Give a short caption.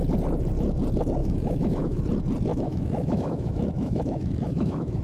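Wind buffeting the phone's microphone in a rough, fluttering rumble, over the running noise of a departing tram that slowly fades away.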